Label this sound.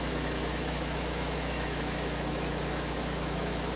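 sawmill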